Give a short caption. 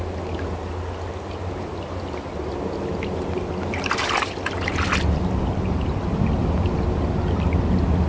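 A dog splashing in a shallow muddy puddle.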